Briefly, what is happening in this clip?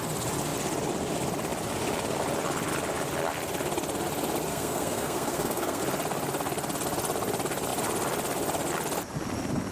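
Navy MH-60 Seahawk helicopter hovering with a sling load beneath it: steady rotor and turbine noise.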